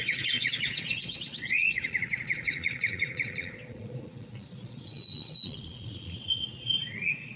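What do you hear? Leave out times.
Songbirds singing and calling in spring woodland.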